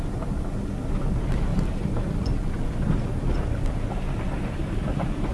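Cabin noise of a Hyundai Tucson JM with its 2.0 petrol engine driving on an unpaved dirt road: a steady, loud low rumble from the engine, tyres and suspension, with a few scattered small clicks and knocks.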